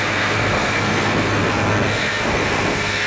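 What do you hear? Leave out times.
Motor of a moving vehicle running steadily, a constant low hum under dense road and wind noise.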